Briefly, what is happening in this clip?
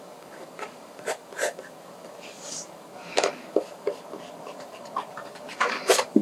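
Graphite pencil sketching on watercolour sketchbook paper: faint, short scratchy strokes in small runs with pauses between them.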